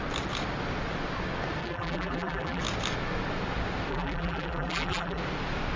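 Camera shutter firing three times, each release a quick double click, spaced about two seconds apart over steady low background noise.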